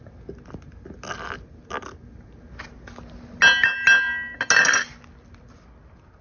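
Steel spoon knocking against a cast iron skillet while skimmed dross from molten aluminum bronze is tapped off: a few sharp, ringing clinks about three and a half seconds in, then a brief scrape. Softer scrapes come a couple of seconds earlier.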